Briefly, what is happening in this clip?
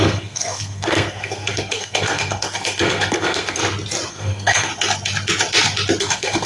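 Cake batter being beaten by hand in a glass bowl.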